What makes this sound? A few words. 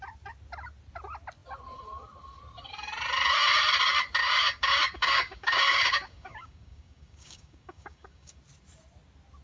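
chicken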